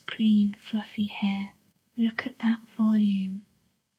Sound effects > Objects / House appliances
✨ Too busy to wash your hair? Same. Moxie Dry Shampoo is my go-to lifesaver. No white cast, no weird texture—just clean, voluminous hair in seconds. Literally looks freshly washed. This belongs in your self-care stash. 💕 #DryShampoo #HairCareRoutine #SelfCareEssentials #MoxieMagic #ASMRBeauty #FluffyHairHack #FacelessUGC #HaircareTips